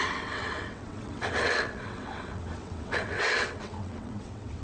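A woman breathing out heavily twice, about two seconds apart, over quiet room tone.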